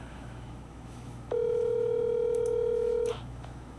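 Telephone ringback tone from an outgoing call, heard over speakerphone: one steady beep about two seconds long, starting about one and a half seconds in.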